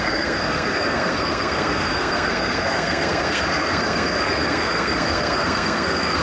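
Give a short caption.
A steady high-pitched insect drone, one unbroken tone, over a constant rushing background noise.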